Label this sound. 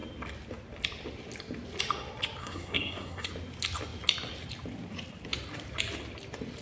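chewing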